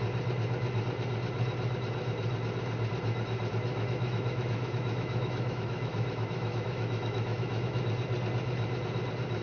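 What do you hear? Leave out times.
Computerized embroidery machine stitching steadily: a rapid, even run of needle strokes over a constant low motor hum.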